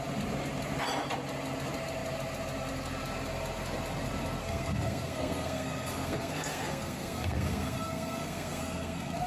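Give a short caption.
Volvo side-loader garbage truck's diesel engine running.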